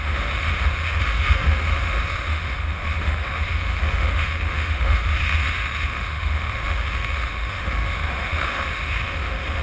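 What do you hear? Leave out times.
Wind rushing over the microphone of a camera on a moving Yamaha XJ600 Diversion motorcycle, over a low rumble from the ride.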